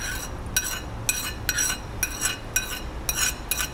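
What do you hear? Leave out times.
A metal spoon clinking against a plate and a stainless steel mixing bowl as egg yolks and diced vegetables are scraped off the plate into the bowl.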